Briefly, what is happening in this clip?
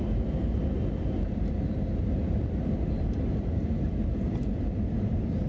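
Airbus A320 cabin noise heard at a window seat over the wing during descent.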